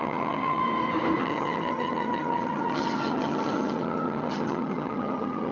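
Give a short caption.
MTR M-Train (Kwun Tong line) electric metro train running, heard from the cab: steady rumble and wheel noise with a low hum.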